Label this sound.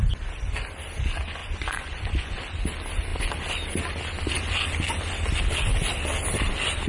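wind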